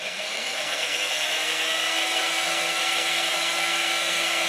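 Electric drill spinning up about a third of half a second in, then running steadily as its bit bores into the centre of a broken screw in a pinball playfield post, drilling it out so it can be unscrewed.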